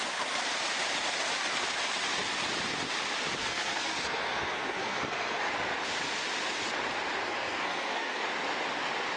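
Steady rush of a shallow rocky river running over rapids, an even hiss of water with no breaks.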